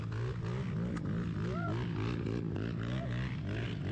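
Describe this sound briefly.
Dirt bike engines running and revving, the pitch rising and falling again and again.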